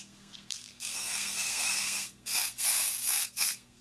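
Aerosol can of white temporary hair-colour spray hissing, with a click just before the first spray: one long spray of about a second, then three short bursts in quick succession.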